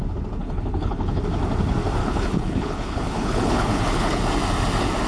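Small car ferry's engines and propellers churning the water as it comes in to dock, the rushing wash growing louder about one and a half seconds in, with wind buffeting the microphone.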